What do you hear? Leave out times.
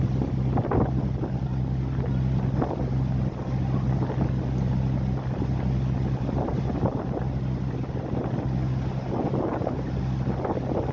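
Boat engine running with a steady low drone, water splashing against the hull as the boat moves, and wind buffeting the microphone.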